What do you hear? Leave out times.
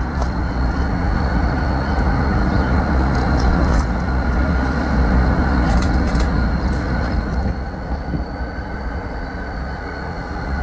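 Two NSW 81 class diesel-electric locomotives hauling a wheat train slowly toward the listener: a steady low engine rumble with a thin, slowly wavering high whine over it, and a few sharp clicks from the wheels.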